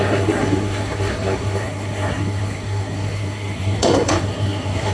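Gas burner running under a frying pan of mustard oil that is still heating, not yet sizzling: a steady low hum. A brief double knock comes about four seconds in.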